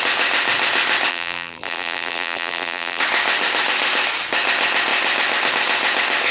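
MP5K-style electric gel ball blaster firing on full auto: a fast, even rattle of shots in three long bursts, the second running almost straight into the third.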